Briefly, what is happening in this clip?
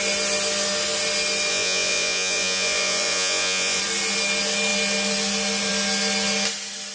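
Mori Seiki MT-1500SZ CNC turn-mill center running with a steady mechanical hum and hiss.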